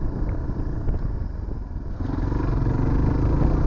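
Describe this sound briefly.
Dual-sport motorcycle engine running under varying throttle on a rough dirt trail, swelling louder several times as the rider opens it up and easing off between, with rumble from the bike and wind on the microphone.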